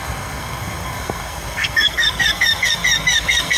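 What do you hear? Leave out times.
Eurasian wryneck singing.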